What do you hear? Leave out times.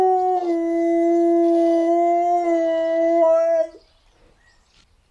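Siberian husky howling.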